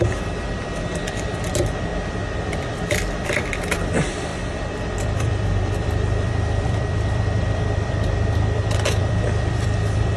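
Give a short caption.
A metal pick and flat blade chipping and scraping the laser-loosened back glass off an iPhone 11 frame, making scattered sharp clicks and ticks as pieces of glass break away.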